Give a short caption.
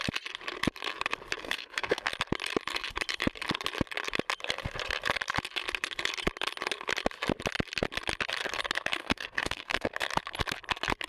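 Dense, continuous rattling and knocking from a GoPro camera strapped to a running dog, jostled with every stride, over a steady rushing noise.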